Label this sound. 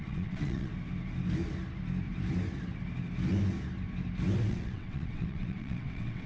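motorcycle engine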